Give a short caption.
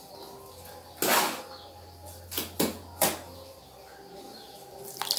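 Steel mason's trowel working wet cement mortar: scooping it from a metal tray and spreading and slapping it onto a mould, a run of irregular scrapes and slaps.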